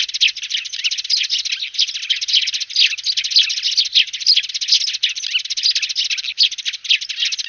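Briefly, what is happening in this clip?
Young sparrows chirping in a dense, unbroken chorus of rapid, overlapping chirps. It is a lure recording of juvenile sparrow calls, the kind played through a loudspeaker to draw sparrows down to a trap.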